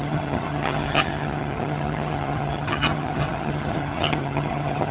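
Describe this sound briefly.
Scattered small clicks and knocks of a screwdriver prying and working at an old part under a tube radio's tuning capacitor, metal against the chassis, over a steady hum.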